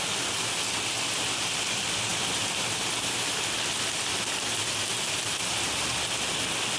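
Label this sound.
rain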